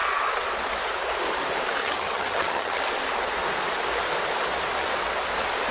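Steady rushing of flowing stream water, an even hiss with no pauses.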